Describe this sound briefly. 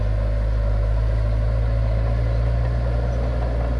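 Heavy diesel earthmoving machinery running steadily at a construction site.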